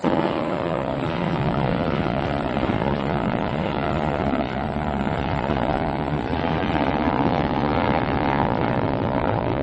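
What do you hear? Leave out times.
Firefighting helicopter flying overhead: a steady engine and rotor drone.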